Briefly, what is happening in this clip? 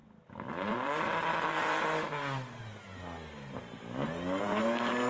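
Peugeot 208 rally car's engine revving hard through the gears as it approaches, its pitch climbing and dropping back with each upshift.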